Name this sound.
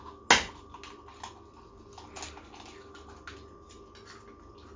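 egg cracking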